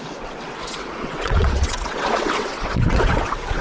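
River water running, with two louder sloshing surges about a second and a half and three seconds in.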